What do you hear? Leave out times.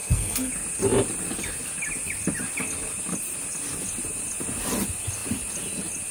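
Forest ambience: insects droning steadily at two high pitches.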